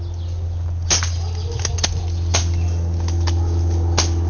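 A handful of sharp snaps or pops at irregular intervals, the loudest a little over a second in, over a steady low hum.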